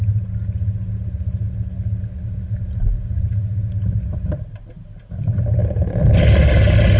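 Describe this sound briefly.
A small boat motor and its propeller heard through an underwater camera.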